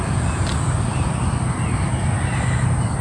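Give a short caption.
Crows cawing, a string of short calls, over a steady low rumble and a constant high-pitched hum.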